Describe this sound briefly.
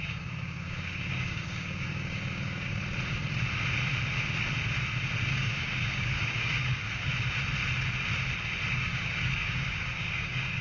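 Harley-Davidson Sportster air-cooled V-twin, bored out to 1250 cc, running at a steady cruise with wind rushing past.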